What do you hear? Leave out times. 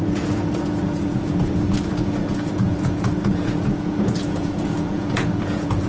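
Oiled hands patting and pressing soft poğaça dough flat on a countertop.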